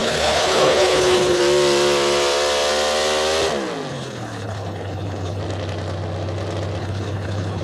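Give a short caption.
Pro Stock 4x4 pickup's carbureted big-block V8 at full throttle pulling a weight-transfer sled.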